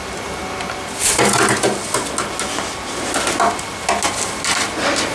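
A run of light, irregular clicks and taps starts about a second in and stops a little before the end, with the loudest near the start.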